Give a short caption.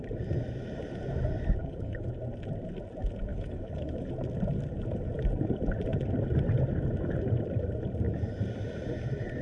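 Steady muffled underwater rumble.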